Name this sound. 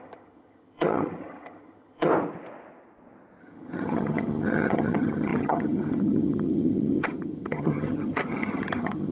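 rifle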